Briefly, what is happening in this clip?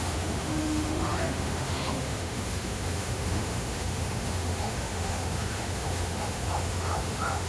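Steady rushing background noise with a deep rumble underneath, and faint voices in the distance.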